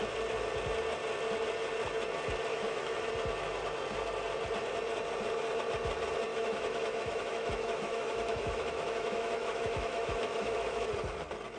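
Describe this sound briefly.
Preethi Crown mixer grinder with a steel jar grinding onion and tomato. A few knocks as the jar is set on the base.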